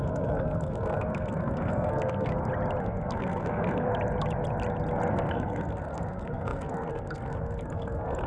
Eichepark, Berlin, Deutschland - river Wuhle, water flow, aircraft
sound of the river Wuhle, about 1km after its source. departing aircraft crossing from th east.
(SD702, AT BP4025)
Berlin, Germany, 28 March 2015, ~17:00